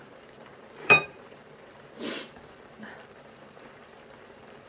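A single sharp clink of chopsticks striking a ceramic bowl about a second in, ringing briefly, followed a second later by a short hissing sound.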